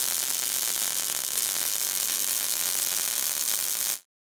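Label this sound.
welding arc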